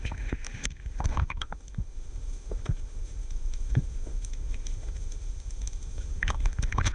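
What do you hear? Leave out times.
Underwater sound picked up through a GoPro's waterproof housing: a steady low rumble of water moving past the camera, with scattered sharp clicks and knocks.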